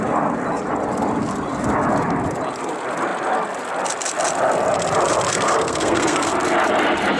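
Jet noise from a Kawasaki T-4 jet trainer's twin turbofan engines as it flies overhead: a steady rushing sound that grows brighter and more crackling about three and a half seconds in.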